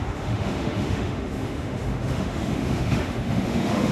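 Steady low rumble of wind buffeting a handheld phone microphone, over a hiss of city street ambience.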